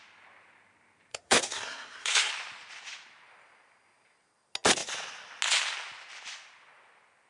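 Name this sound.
rifle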